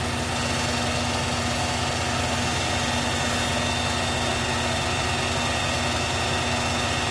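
Home-movie film projector running: a steady hum with a layer of hiss, even throughout.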